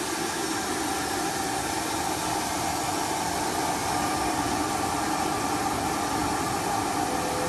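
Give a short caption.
An industrial machine running steadily: an even, loud hiss with a steady whine through it.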